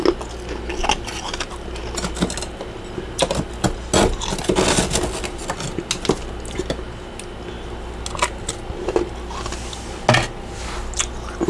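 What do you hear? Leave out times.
Chunks of freezer frost being crunched and chewed: irregular crisp crunches and sharp crackles, with a few louder bites.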